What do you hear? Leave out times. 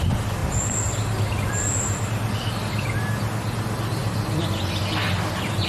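Small songbirds calling in woodland.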